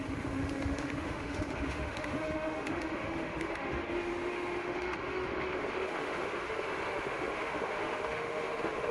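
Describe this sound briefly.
Wheels rolling on asphalt, with wind noise on the microphone.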